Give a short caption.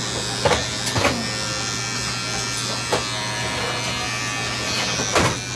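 Cordless electric pet clippers buzzing steadily as they shave a dog's belly fur before surgery.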